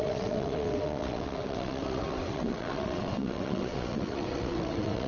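Singapore MRT electric train running, heard from inside the passenger car: a steady rumble of wheels on the track with a few faint rail clicks. Over it, the traction motors whine in two tones that slowly fall in pitch.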